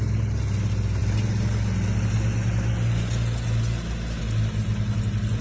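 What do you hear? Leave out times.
Crawler bulldozer's diesel engine running steadily at working revs while pushing dirt.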